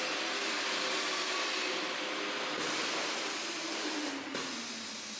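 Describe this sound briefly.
An induction heater for aluminium motor housings runs with a loud, steady rushing noise.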